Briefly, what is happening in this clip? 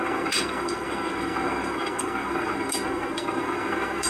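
Pillar drill running, its bit cutting a hole through a metal base plate with a steady whirring hum. A few sharp metallic ticks break in now and then.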